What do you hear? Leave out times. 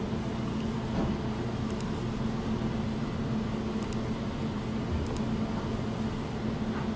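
Steady machine hum with a constant low drone and background noise, and a few faint ticks scattered through.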